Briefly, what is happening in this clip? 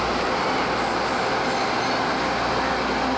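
Taiwan Railways DR1000-series diesel multiple unit rolling slowly along the track, its diesel engines running with a steady hum under the even rumble of the train.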